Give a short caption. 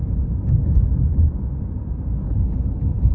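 Steady low rumble of a car driving along, the road and engine noise of the moving vehicle.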